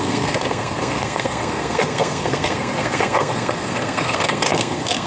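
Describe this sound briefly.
Small pink-handled scissors cutting through blue paper.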